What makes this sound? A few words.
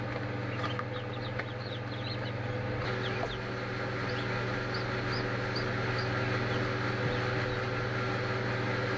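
ducklings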